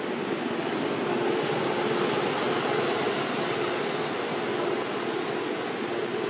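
A steady engine-like drone, swelling slightly through the middle and easing off again.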